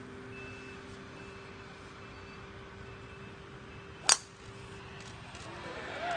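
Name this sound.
golf swing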